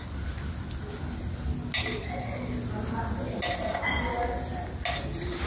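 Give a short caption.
Metal kebab skewers clinking against the steel charcoal mangal as they are laid across it: about five sharp clicks.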